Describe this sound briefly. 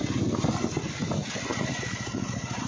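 Wind buffeting the microphone on a moving motorcycle, an uneven rush, with the motorcycle's running noise underneath.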